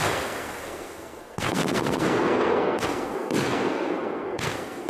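Firework battery firing into the sky: a loud launch right at the start that fades off, then from about a second and a half in a dense crackle over a steady rush, with sharp single bangs every half second to a second.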